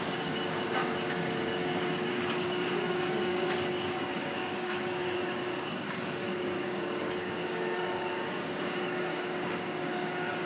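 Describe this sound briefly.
Steady hum of running pressroom machinery: a low drone tone with a few higher steady tones over an even noise bed, with an occasional faint click.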